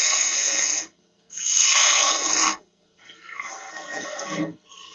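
Turning gouge cutting a spinning beech blank on a wood lathe in passes, each a loud hiss of shavings: one ends about a second in, a second follows, then two quieter, rougher passes. A faint steady hum from the lathe runs underneath.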